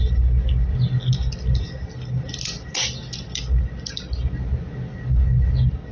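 Stainless-steel link bracelet of a Fossil watch clicking and clinking as it is handled and taken off the wrist, with one sharp click about two and a half seconds in, the loudest sound.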